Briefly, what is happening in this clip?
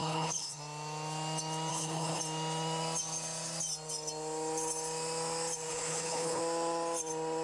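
Two-stroke brush cutter with a metal blade running at high revs as it cuts through cannabis plants, its engine pitch dipping and recovering several times as the blade meets the stalks.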